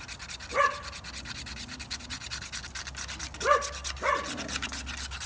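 Rapid, repeated scraping strokes of a handheld sharpener drawn along the edge of a plastic CD, shaving off plastic. A dog gives three short barks, about half a second in and twice near the end.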